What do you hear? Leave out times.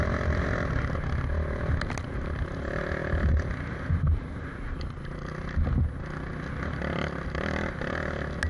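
Motocross motorcycle engine revving up and down as it tows a skier over snow, under a rough scraping of skis on the snow and ice.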